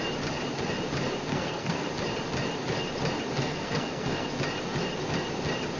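Three runners' feet pounding on treadmill belts in a fast, steady rhythm, over the running noise of the treadmills.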